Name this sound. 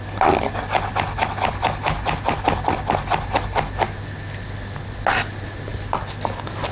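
knife chopping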